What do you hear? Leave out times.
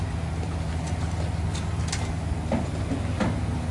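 Vehicle engine idling with a steady low hum.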